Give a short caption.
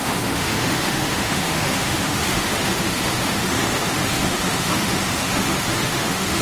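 Water of a frozen waterfall rushing steadily through an opening beneath its ice curtain, a constant, even hiss of falling water with no breaks.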